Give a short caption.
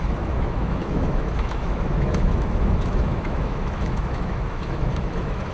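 Approaching thunderstorm.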